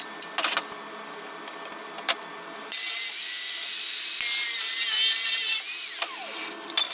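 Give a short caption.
Metal clinks and knocks of steel parts handled on a steel welding table.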